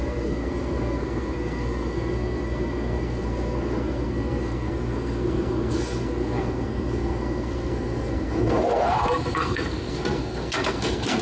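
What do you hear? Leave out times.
Weima WL4 single-shaft wood waste shredder running with a steady machine hum.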